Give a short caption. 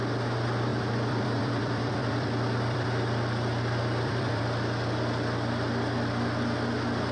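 Wood-Mizer LT15 portable band sawmill running at full throttle with its band blade spinning, steady, while the saw head travels along the log.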